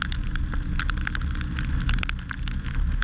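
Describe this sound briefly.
Steady wind rumble and road noise on a GoPro mounted on a Honda GL1800 Gold Wing riding at speed on a wet road in the rain. Many small ticks run throughout, from raindrops hitting the camera housing.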